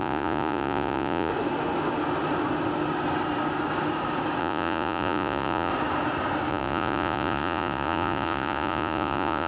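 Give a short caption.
Airbus A320neo's Pratt & Whitney PW1100G geared turbofans running steadily at low taxi power: an even jet noise with faint steady engine tones and no change in thrust.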